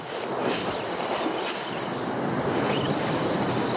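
Sea waves surging and breaking over rocks, with wind buffeting the microphone.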